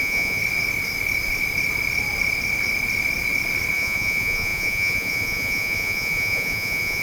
Chaude nuit d'été, les chiens se sont tenus à peu près tranquille c'est pas souvent que ça arrive. Évité de mettre le micro trop près de l'herbe, mais sur le balcon de la maison, car sinon les sauterelle conocéphales saturent l'enregistrement.
Ce mois de janvier est particulièrement chaud. Il fait 17° à 1400m et 20° à 1100m (la nuit)
fichier de 40mn (1h ne passe pas) recadré avec audacity 320 kb/s
Prise de son ZoomH4N niveau 92
Réunion